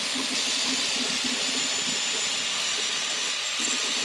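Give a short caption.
Angle grinder running under load against the beveled edge of a 3/8-inch steel test plate, a steady high whine over the grinding noise, smoothing away saw marks on the bevel.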